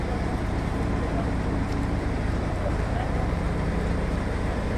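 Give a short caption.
Heavy vehicle engine running steadily with a constant low drone, with people's voices in the background.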